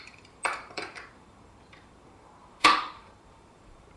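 Locking C-clamp pliers knocking and clicking against a metal bracket as they are fitted: several small clinks and clacks in the first second, then one loud, sharp metallic snap with a short ring about three seconds in.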